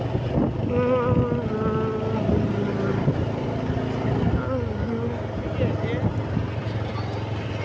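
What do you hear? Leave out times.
Steady engine hum and road noise of a moving motor vehicle, heard from on board.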